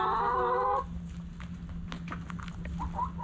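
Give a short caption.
Chickens clucking and calling in a series of separate pitched calls.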